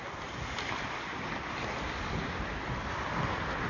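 Ice rink noise during hockey practice: a steady hiss of skate blades scraping and gliding on the ice, with a few faint clicks.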